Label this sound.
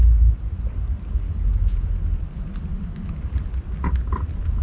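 insects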